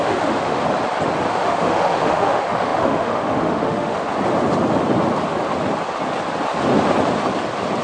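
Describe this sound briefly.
Steady rushing tyre and road noise of a vehicle driving a rough two-track road, heard from inside the cab.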